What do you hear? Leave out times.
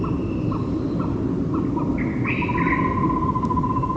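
Birds calling in the background: runs of quick notes and a few drawn-out whistles, with short higher curving notes now and then, over a steady low rumble.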